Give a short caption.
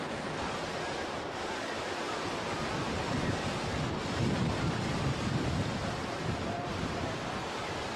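Steady rushing of wind and sea water, with wind buffeting the microphone.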